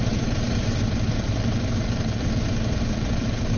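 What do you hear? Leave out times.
Car engine idling steadily, a low even hum heard from inside the stationary vehicle.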